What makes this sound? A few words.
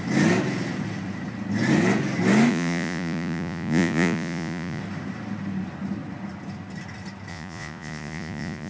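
car engine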